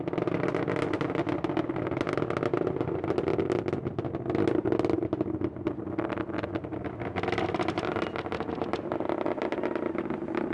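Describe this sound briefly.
Rocket noise from Space Shuttle Endeavour's ascent: the solid rocket boosters and main engines make a continuous rumble full of rapid crackling that swells and eases. It is loud enough to overload the small camera's microphone.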